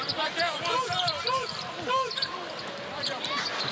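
Basketball shoes squeaking on a hardwood court: many short squeaks, each rising then falling in pitch, one after another, over the murmur of an arena crowd.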